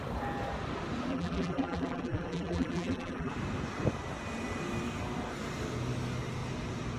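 City street ambience: steady traffic noise, with a single sharp knock about four seconds in.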